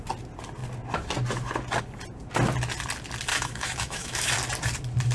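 Foil trading-card pack being torn open and crinkled by hand: irregular crackling, with a sharp crackle at the start and another about two and a half seconds in.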